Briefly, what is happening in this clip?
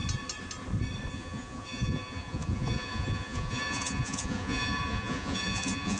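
Strasburg Rail Road #90, a Baldwin 2-10-0 steam locomotive, working up close with its exhaust and running gear growing louder as it approaches.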